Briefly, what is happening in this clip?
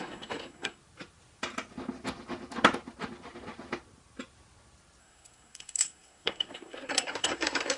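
Aluminium extrusion parts and bolts being fitted and tightened with a hex key.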